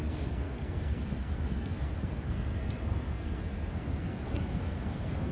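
Steady low outdoor rumble, with a few faint knocks.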